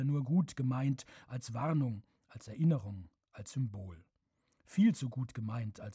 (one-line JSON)
{"title": "an der a 2 - lkw-parkplatz", "date": "2009-08-08 21:37:00", "description": "Produktion: Deutschlandradio Kultur/Norddeutscher Rundfunk 2009", "latitude": "52.22", "longitude": "11.05", "altitude": "182", "timezone": "Europe/Berlin"}